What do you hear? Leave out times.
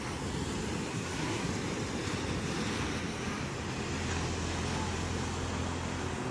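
Steady rush of sea surf washing against a sea wall, mixed with road traffic.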